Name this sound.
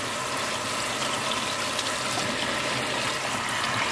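water tap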